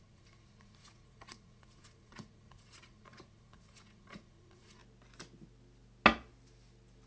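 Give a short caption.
Tarot cards being shuffled by hand and dealt onto a cloth-covered table: faint scattered flicks and taps of the cards.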